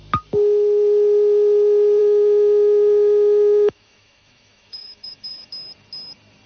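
Medium-wave AM radio broadcast of the Rai Radio2 closedown sequence, heard through a portable receiver. A couple of short clicks come about two thirds of a second apart, then a loud steady tone with overtones holds for about three and a half seconds and cuts off abruptly. Low hiss with a few faint high beeps follows, and a louder noisy hum comes in near the end.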